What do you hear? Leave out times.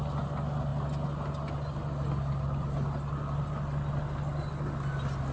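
Diesel engine of heavy earthmoving equipment running steadily under work.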